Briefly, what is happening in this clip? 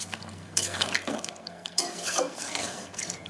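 Metal spatula stirring chicken curry in a metal kadai, with irregular scrapes and clinks against the pan and the wet sound of thick gravy being turned over.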